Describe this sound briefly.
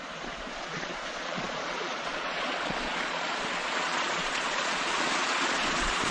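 Running water of a small stream, a steady rushing that grows gradually louder.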